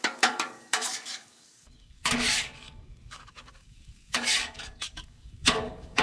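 Metal griddle spatulas scraping, chopping and clanking on the steel griddle top while breaking up and turning scrambled eggs, sausage and peppers: quick clusters of sharp scrapes and taps with a short lull in the middle.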